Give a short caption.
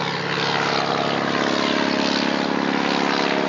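Halberstadt D.IV replica biplane's piston engine and propeller: a steady engine drone that slowly grows louder.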